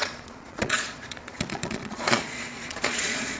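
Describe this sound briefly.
Hollow plastic clattering and scraping from a Fisher-Price shape-sorter cookie-jar toy as its body and lid are handled, the shape blocks inside knocking about. There is a quick run of sharp knocks.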